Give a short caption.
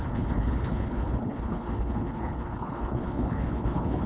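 Insects trilling in a steady, high-pitched tone over a low rumble, with a few faint clicks.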